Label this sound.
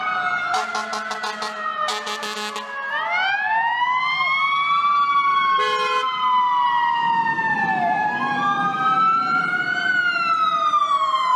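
siren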